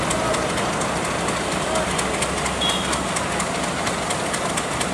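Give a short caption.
Diesel locomotive engine running as a passenger train pulls slowly out.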